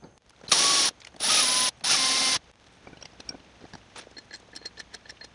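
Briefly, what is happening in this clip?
Metal differential parts and tools being handled on a workbench: scattered clicks, clinks and knocks.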